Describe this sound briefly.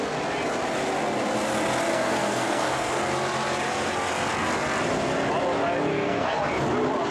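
A pack of Midwest Modified dirt-track race cars running at racing speed. Their V8 engines make a loud, continuous blend that rises and falls in pitch as the cars accelerate down the straights and lift for the turns.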